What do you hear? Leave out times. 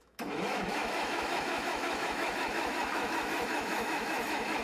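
Gasoline engine of an old Allis-Chalmers forklift being started cold on starter fluid.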